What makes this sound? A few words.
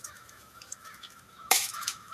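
branch snapping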